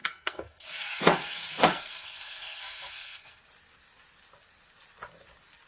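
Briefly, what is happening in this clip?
Octopus-and-chive pancake (buchujeon) frying in an oiled pan.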